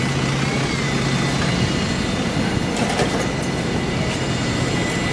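Scania OmniCity double-decker bus idling at a stop, a steady low diesel hum with a thin high steady tone over it; a few sharp clicks about two and a half seconds in.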